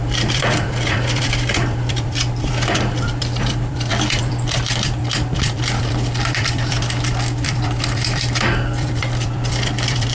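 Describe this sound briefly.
Gerbil gnawing a cardboard toilet paper tube: rapid, irregular crunchy clicks in quick bursts, over a steady low hum.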